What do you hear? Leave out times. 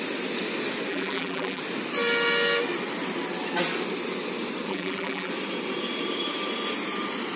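Road vehicles on a hill road hairpin bend.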